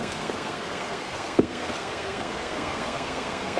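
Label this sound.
stream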